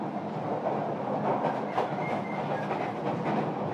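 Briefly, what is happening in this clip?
Interior running noise of a JR Kyushu 305 series electric train, heard inside its motor car at speed.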